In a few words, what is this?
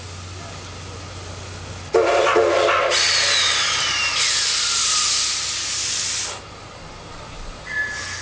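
steam locomotive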